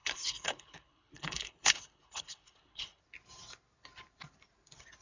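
A deck of tarot cards being shuffled and handled: a run of short card flicks and rustles, with a sharper snap about two seconds in.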